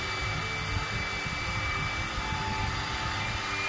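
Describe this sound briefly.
Electric mixer running at a steady speed, beating cake batter: a continuous motor whine.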